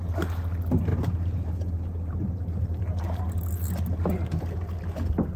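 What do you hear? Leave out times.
Steady low hum beside a flats skiff, with scattered small splashes and knocks of water at the hull as a hooked tarpon swirls alongside the boat.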